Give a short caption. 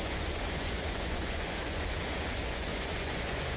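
Wind buffeting a bow-mounted camera's microphone.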